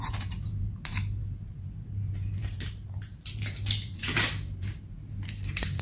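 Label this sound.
plastic bottle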